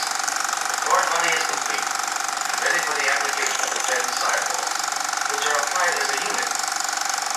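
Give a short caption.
Muffled, indistinct male narration from an old film soundtrack, in short phrases with brief pauses, over a steady hum and hiss.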